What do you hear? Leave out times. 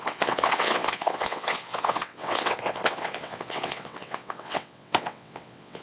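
Hands squeezing and rubbing a homemade paper blind bag, its paper crinkling and crackling.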